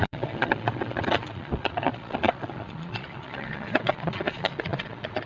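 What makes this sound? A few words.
screwdriver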